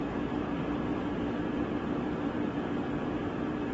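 Upright vacuum cleaner running with a steady hum, heard faintly through a tablet's speaker.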